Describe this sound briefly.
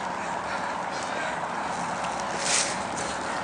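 Footfalls of many runners on grass, with spectators' voices calling.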